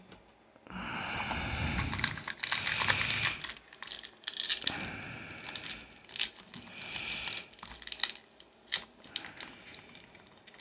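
Foil wrapper of a Pokémon booster pack crinkling and tearing as it is opened by hand, in a run of irregular crackles that starts about half a second in.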